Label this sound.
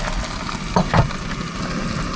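cooking food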